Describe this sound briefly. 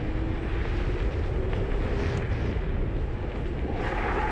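Electric scooter riding over a leaf-strewn dirt trail: heavy wind rumble on the microphone mixed with tyre noise on the rough ground.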